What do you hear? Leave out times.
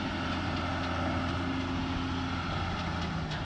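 Diesel engine of a heavy earthmoving machine running, its revs rising and falling several times as it works.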